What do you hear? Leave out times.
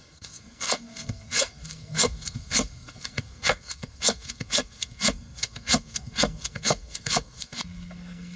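Knife chopping on a cutting board.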